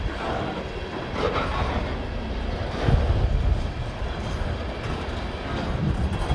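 Covered hopper cars of a freight train rolling past: a steady low rumble of steel wheels on the rail, getting louder about three seconds in and again near the end.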